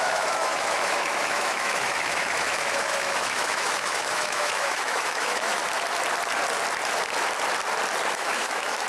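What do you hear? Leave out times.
A large studio audience applauding.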